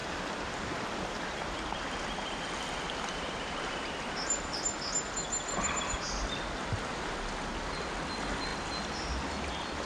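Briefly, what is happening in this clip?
Creek water rushing steadily.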